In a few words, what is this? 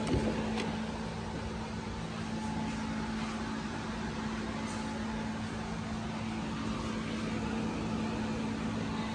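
machine hum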